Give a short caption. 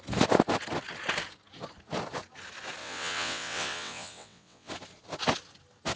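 A thin plastic bag being handled and rummaged in, crinkling and rustling.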